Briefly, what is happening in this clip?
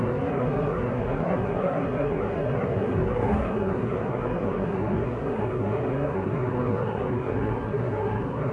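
A car driving at a steady cruising speed: continuous engine and road noise with a steady two-note drone that drifts slightly in pitch.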